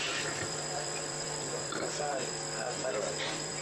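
A lull in conversation: a steady low electrical hum and a faint, steady high-pitched tone under the room sound, with a few faint murmured words and a small click about halfway through.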